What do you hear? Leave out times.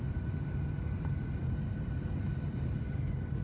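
Cabin noise of a twin-engine jet airliner heard from a window seat beside the wing while descending on approach to landing: a steady heavy rumble of engines and airflow with a thin, steady engine whine over it.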